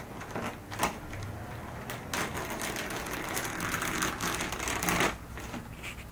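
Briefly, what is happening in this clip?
Plastic mailer bag being torn open along its tear strip: a few short crinkles.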